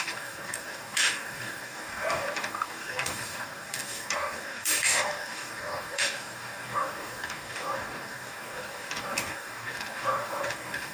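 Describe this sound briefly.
Squash simmering in coconut milk in a stainless steel pan: faint bubbling with scattered sharp pops and clicks, as a spatula stirs the squash and knocks against the pan.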